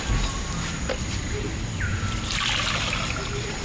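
Fresh milk being poured from a plastic jerrycan into a container, a liquid trickle that swells twice, near the start and again in the second half.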